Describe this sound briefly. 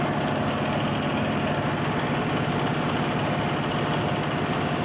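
An engine idling steadily, its even running note unbroken.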